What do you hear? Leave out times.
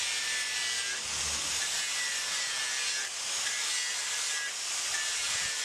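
Electric angle grinder with an abrasive sanding disc running at speed against a monkeypod wood carving: a loud, steady hiss of the disc on the wood, with the motor's whine wavering up and down as the disc is pressed in and eased off.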